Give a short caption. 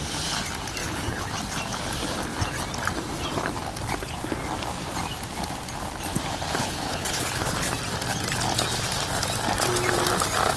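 Hoofbeats of a ridden horse walking and jogging on dry dirt and grass: soft, uneven hoof falls over a steady background hiss.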